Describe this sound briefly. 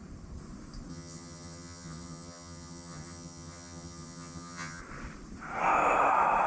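A man breathing.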